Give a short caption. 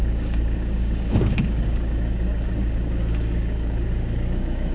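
Volvo XC60 D4's 2.0-litre four-cylinder diesel idling steadily, heard from inside the cabin.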